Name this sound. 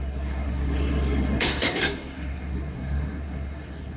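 spatula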